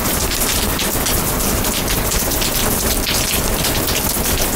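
Meltwater from thawing snow dripping in a faint, irregular patter.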